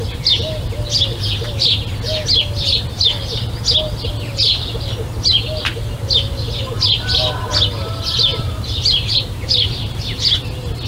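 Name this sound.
bird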